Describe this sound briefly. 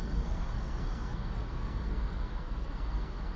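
Steady low rumble of a car driving, heard from inside the cabin: engine and road noise.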